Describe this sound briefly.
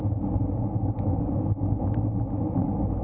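Wind and road noise rumbling steadily on a bicycle-mounted action camera's microphone while riding in a road race on wet roads.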